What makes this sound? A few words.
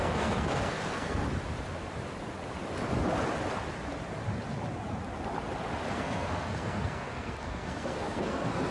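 ocean waves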